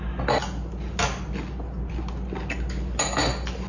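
Metal cutlery clinking against a plate at the table: a few sharp clinks, the loudest about half a second in, another a moment later, and two close together near the end.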